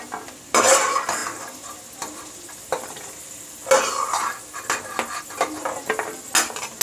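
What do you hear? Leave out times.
A steel spoon scraping and clinking against the pan and a steel plate as ghee-fried cashews, almonds and raisins are scooped out. There are several sharp clinks and scrapes.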